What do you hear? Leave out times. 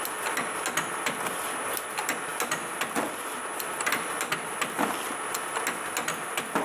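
Capcoder 570 capping machine running on small bottles.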